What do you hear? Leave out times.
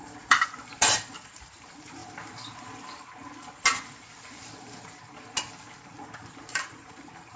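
Metal slotted spatula stirring and scraping okra, tomatoes and spices in an aluminium pot, with sharp clinks and scrapes against the pot over a light sizzle.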